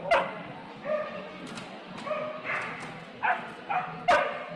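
Dogs barking, with two sharp, loud barks, one just after the start and one near the end, among shorter yips and people talking.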